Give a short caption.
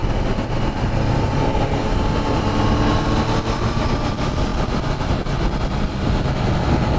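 Triumph Trident 660 three-cylinder engine running on the move, heard from the rider's seat with wind noise.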